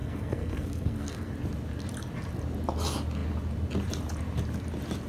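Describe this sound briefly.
Soft chewing and mouth sounds of a man eating rice by hand, with scattered light clicks and smacks as his fingers work the rice on a steel plate.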